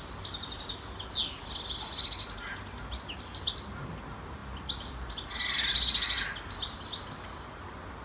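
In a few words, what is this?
bird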